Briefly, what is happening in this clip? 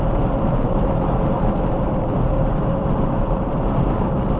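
Steady road and engine noise of a vehicle cruising at highway speed, heard inside the cabin, with a steady hum running under it.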